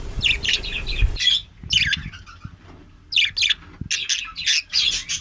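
Budgerigars chirping: short, high chirps coming in small clusters, repeated over and over.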